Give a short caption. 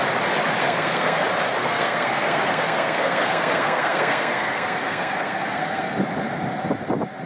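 High-speed train passing at speed.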